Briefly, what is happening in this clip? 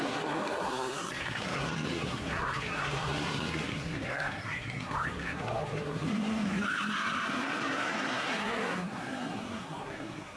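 Drag-racing car engines revving up and down with tyre squeal, a Nissan Skyline R32 GT-R's engine among them. A voice is heard over the engine noise.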